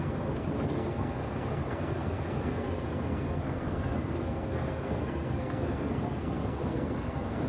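Single-engine light aircraft's engine and propeller running steadily at low power as it rolls along the runway after landing, heard inside the cockpit with cabin noise.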